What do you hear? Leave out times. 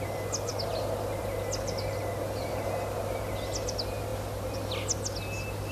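Songbirds chirping.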